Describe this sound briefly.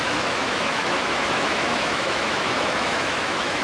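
Steady rushing of fast-flowing river floodwater, an even hiss with no breaks.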